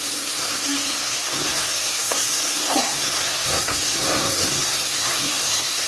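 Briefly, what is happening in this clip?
Okra (bhindi) with onion and tomato masala frying in oil in a metal karahi over high heat: a steady sizzle, with the spatula stirring and scraping through the pan.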